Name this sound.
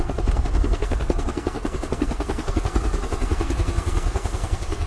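helicopter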